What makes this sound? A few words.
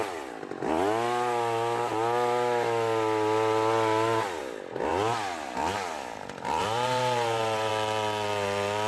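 chainsaw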